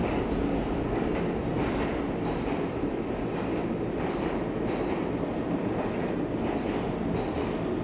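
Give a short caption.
New York City Subway A train pulling out of the station and running past along the platform.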